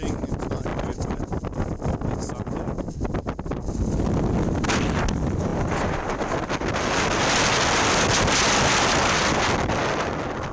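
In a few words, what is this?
wind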